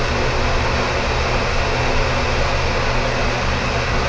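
Broan-Nutone 60-CFM bathroom exhaust fan upgrade kit running steadily in its ceiling housing with the grille off: a pretty loud rush of air over a low steady hum. It is a 3.0-sone fan, about as loud as the original builder-grade fan it replaces.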